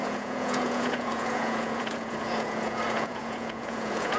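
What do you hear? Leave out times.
Cabin noise inside a Karosa B731 city bus on the move: a steady hum over road noise.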